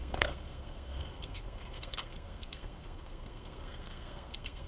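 A few faint, scattered metallic clicks and light scrapes from a thin 0.13 mm feeler gauge blade being handled and slipped into a valve clearance gap under the camshaft, where it fits.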